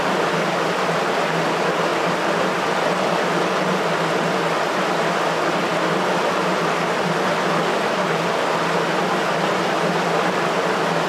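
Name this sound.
sewer water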